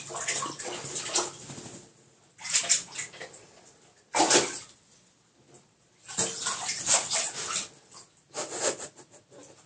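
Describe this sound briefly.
Bobcat splashing and pawing about in water in a bathtub, in irregular bursts separated by short quiet gaps.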